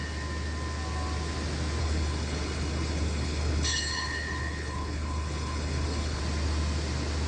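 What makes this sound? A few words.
bell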